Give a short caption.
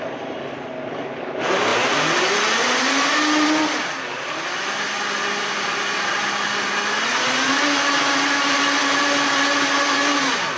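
Countertop blender pureeing bananas with lemon juice, sugar, water and salt.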